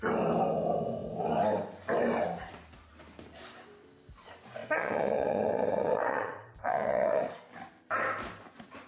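Rottweiler puppy growling and barking in several loud bursts, some over a second long.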